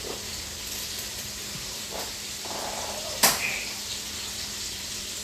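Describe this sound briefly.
Water running as boiled macaroni is drained, a steady rush.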